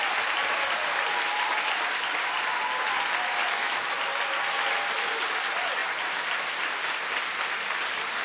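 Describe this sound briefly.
Audience applauding steadily.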